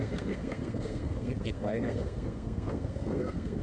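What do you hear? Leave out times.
Wind buffeting the microphone outdoors: a steady low rumble that runs under the talk.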